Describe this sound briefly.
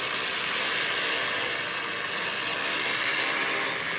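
An iPhone 11 speaker playing back a recording drowned out by an audio recorder jammer.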